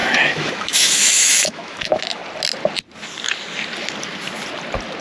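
Handling noise of a camera being moved and gripped: a rush of rubbing hiss that cuts off suddenly, then several sharp knocks and clicks against the microphone, before it settles to a quiet background.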